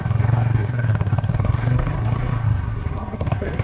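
Motorcycle engine running at low speed while riding, its note rising slightly about two seconds in and then easing back.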